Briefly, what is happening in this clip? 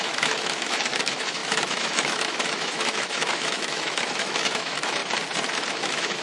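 Rain falling on a car's roof and windscreen: a dense, steady patter of drops.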